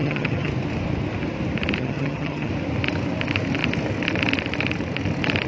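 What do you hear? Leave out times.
Wind and rolling rumble on the microphone of a bicycle riding along asphalt.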